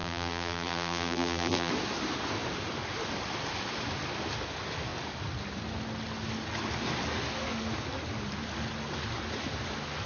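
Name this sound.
sea waves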